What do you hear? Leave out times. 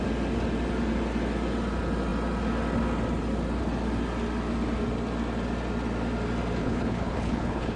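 Farm tractor's engine running steadily under way, heard from the driver's seat as the tractor drives along a road.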